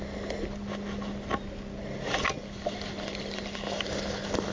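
Baitcasting reel being cranked while fighting a fish: faint handling noise of the reel and rod, with sharp knocks about one and a half seconds in and, louder, about two and a half seconds in, over a steady low hum.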